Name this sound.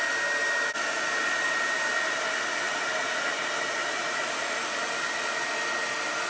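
hair dryer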